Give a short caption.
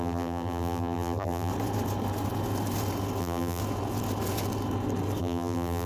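Paintbrush working paint onto a leather bag: soft scratchy brushing with scattered light taps over a steady low hum.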